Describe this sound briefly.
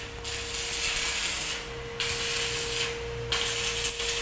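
Electric arc welding on a steel lift-cage frame.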